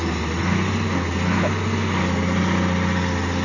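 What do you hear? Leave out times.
Caterpillar tracked excavator's diesel engine running steadily with a deep, even hum.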